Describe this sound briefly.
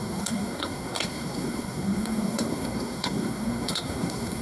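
Pressure flaking a small flint drill bit: sharp clicks as tiny flakes snap off the stone under a hand-held flaker.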